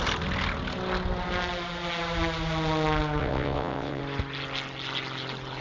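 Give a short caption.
Aerobatic propeller planes' piston engines and propellers running hard through a low display pass.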